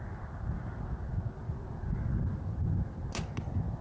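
A 60-pound Bear Archery compound bow being shot: a sharp snap at release, then a second sharp knock about a quarter second later as the arrow strikes the hay-bale target. Wind rumbles on the microphone throughout.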